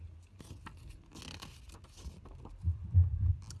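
Paper rustling as the glossy pages of a CD booklet are turned and handled, with dull low thumps of handling noise, loudest about three seconds in.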